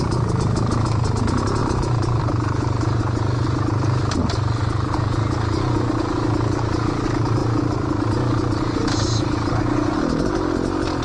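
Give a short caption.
A small vehicle engine running at low speed off-road, its revs rising and falling again and again as it works over rough, rutted ground, with some rattling.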